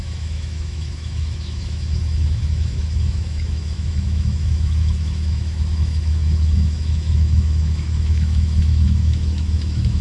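Steady low rumble that flickers in level throughout.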